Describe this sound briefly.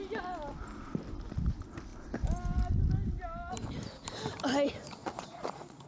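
Voices calling out at a distance with wavering, drawn-out calls, over scattered footsteps and knocks on a concrete path.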